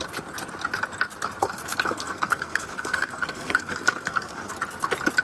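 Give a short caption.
Hail and heavy rain pelting the vehicle, heard from inside: a dense, irregular patter of hard impacts over a steady hiss.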